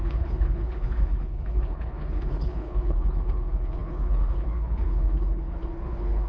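Five-ton electric forklift truck driving and turning, heard from inside its cab: a steady low rumble with a faint motor hum and many small clicks and rattles.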